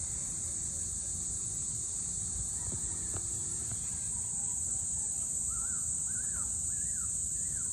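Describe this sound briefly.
Steady high-pitched chorus of crickets or other insects at dusk, with scattered short bird chirps over a low background rumble.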